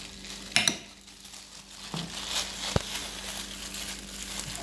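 Thin plastic bag crinkling as it is handled, with a couple of sharp clicks about half a second in.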